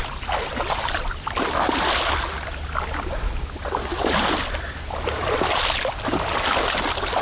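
Wading steps through shallow flooded-field water: a swish and splash about every second, over a steady low rumble of wind on the microphone.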